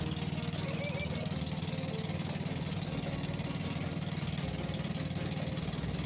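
Wooden covered boat's engine running steadily under way, a loud, even drone with a fast regular pulse.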